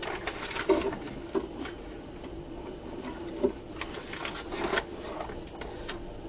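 Scattered light clicks and taps from handling on a workbench, irregular, the sharpest about a second in and twice more later, over a faint steady hum.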